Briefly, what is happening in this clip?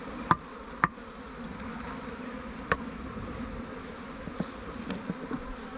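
Honeybees buzzing from a colony being shaken out of its hive onto the ground, with a few sharp knocks spread through it.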